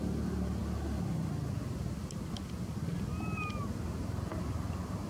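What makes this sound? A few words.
monkey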